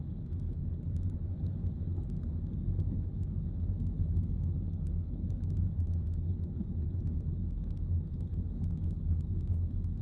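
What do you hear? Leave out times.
Van engine and tyre rumble heard from inside the cab while driving slowly, a steady low drone.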